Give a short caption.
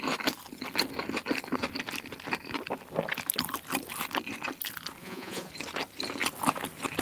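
Close-miked chewing of glazed, crisp-fried kkanpung chicken, with many irregular crunches and wet chewing.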